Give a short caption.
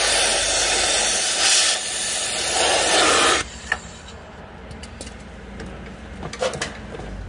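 Oxy-fuel torch flame hissing as it heats a seized mechanical brake part on a tractor red-hot.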